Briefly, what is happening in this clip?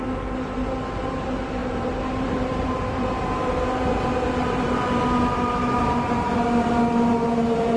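Electric railcar approaching and passing close, with a steady whine from its motors and gears that slowly falls in pitch over the rumble of wheels on the track.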